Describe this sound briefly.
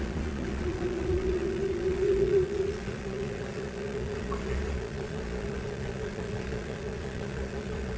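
LG washing machine running: its motor whine glides slowly up and down in pitch over a steady low hum.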